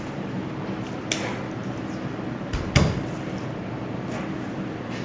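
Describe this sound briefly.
Handling noises at a wooden cutting board over a steady low hum.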